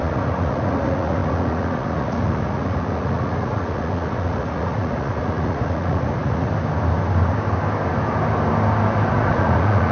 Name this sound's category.
Soundscapes > Urban